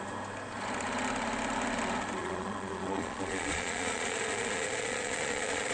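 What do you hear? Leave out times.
Electric sewing machine running steadily as it stitches machine embroidery on hooped fabric, easing off briefly a few times.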